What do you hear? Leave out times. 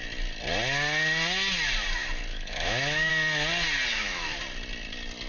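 Petrol chainsaw revved up and down over and over while cutting through brush and small branches, its engine pitch climbing under throttle and falling back in short dips toward idle between cuts.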